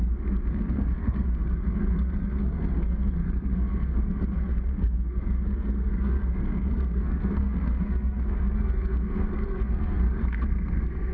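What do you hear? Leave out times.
Steady rush of wind on a bike-mounted action camera's microphone, mixed with the rolling hum of a knobby mountain-bike tyre on asphalt at steady speed.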